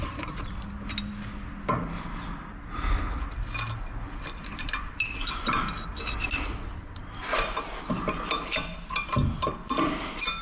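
Metal hand tools and parts clinking and scraping as a car's brake and wheel hub are worked on: a string of irregular light clicks and knocks.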